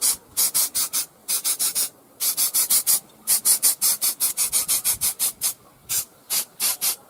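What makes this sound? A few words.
spray paint can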